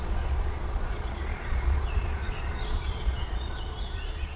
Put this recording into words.
Two geese object strongly to my presence at this small lake. At the end they takeoff noisily calling back their anger. Recorded with a MixPre 3 with 2 x Beyer Lavaliers + Rode NTG3.